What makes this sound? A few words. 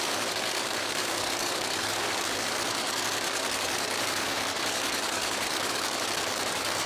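dragster engine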